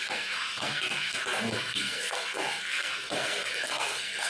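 Metal spoon stirring and scraping a wet, seasoned fish mixture in a stainless steel pot, with irregular small clinks of spoon against pot.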